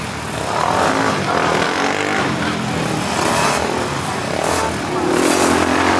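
Racing quad (ATV) engine revving up and backing off repeatedly on a dirt motocross track. The louder swells come about half a second in, around one and a half seconds in, and near the end.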